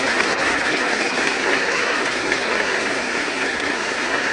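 Members of parliament applauding: steady, dense clapping from a large assembly.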